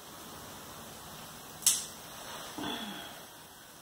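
A single sharp snip about two seconds in, from ikebana scissors cutting through a flower stem, followed shortly by a fainter brief rustle, against near-silent room tone.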